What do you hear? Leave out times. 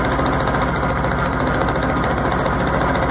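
Big cold diesel engine of an old crawler tractor starting up abruptly and running.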